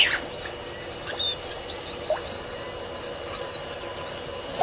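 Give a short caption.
Wild birds chirping and calling in a busy chorus.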